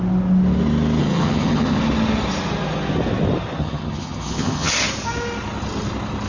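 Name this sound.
garbage truck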